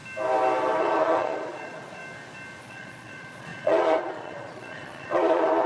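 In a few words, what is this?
train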